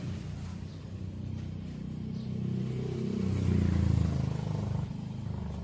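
A motor vehicle's engine running close by, growing louder about three and a half seconds in and easing off a second or so later.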